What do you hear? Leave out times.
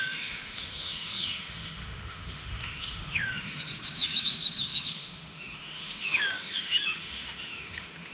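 Songbirds calling: many short chirps that slide downward in pitch.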